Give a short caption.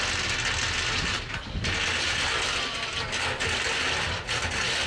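Clear plastic bubble wrap being crumpled and crinkled in a child's hands, an irregular crackling rustle, over a steady low rumble.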